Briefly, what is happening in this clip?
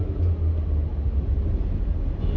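Cabin sound of a 2008 New Flyer D40LF diesel city bus under way: a steady low engine and road rumble, with a drivetrain whine that falls as the bus slows and climbs again as it picks up speed.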